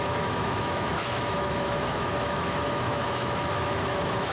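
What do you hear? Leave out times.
Textile dyeing machinery running with a loud, steady mechanical din and a constant hum, while fabric is wound off the machine over a winch reel. A few light clicks come through at scattered moments.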